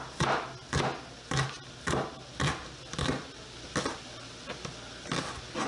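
Chef's knife chopping green onions on a cutting board: a steady series of sharp knocks of the blade on the board, about two a second.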